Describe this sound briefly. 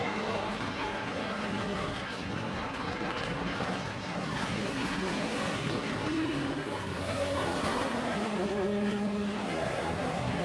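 Several racing pickup trucks' engines running hard around an oval track, their pitches rising and falling as they accelerate and lift for the turns.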